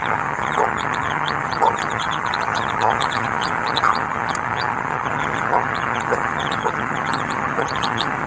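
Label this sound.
chicken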